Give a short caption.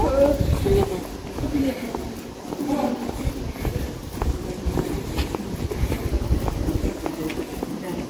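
Street ambience: passers-by talking.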